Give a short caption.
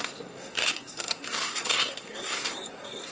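Camera autofocus beeps and shutter clicks from several cameras photographing a handshake and certificate presentation, over murmured conversation.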